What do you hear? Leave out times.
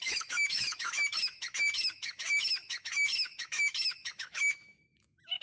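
Caged grey francolins (teetar) calling: loud, rapid runs of repeated shrill notes in two long bouts with a short break between them. Quieter scattered calls follow.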